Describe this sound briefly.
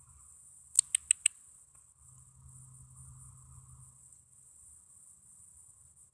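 Crickets chirping in a steady high-pitched drone.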